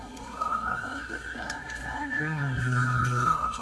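Emergency vehicle siren wailing: one slow rise in pitch over about two seconds, then a slow fall.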